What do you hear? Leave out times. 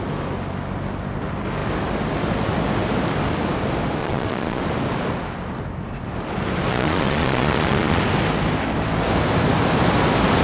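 Wind rushing over the microphone on a moving KTM 200 Duke motorcycle, with its single-cylinder engine running steadily underneath.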